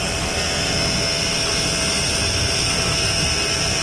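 Electric hair clippers running with a steady hum as they trim the hair at the front of the head.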